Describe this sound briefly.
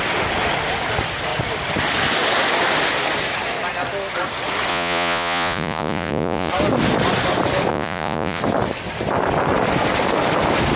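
Small sea waves washing and splashing against rocks along the shore, with wind buffeting the microphone.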